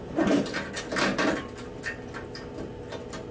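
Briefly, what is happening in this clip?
Clips on a diesel heater's casing being worked loose by hand: scattered light clicks and ticks.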